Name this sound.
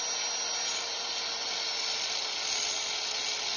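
angle grinder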